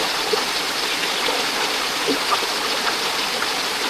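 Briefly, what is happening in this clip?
Creek water rushing steadily over rocks, an even, unbroken hiss of flowing water with a few faint clicks scattered through it.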